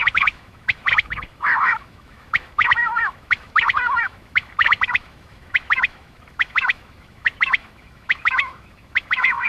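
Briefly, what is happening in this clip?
Common quail calling over and over in quick, short, clipped notes with brief gaps between bursts, played as a lure call for drawing in male quail.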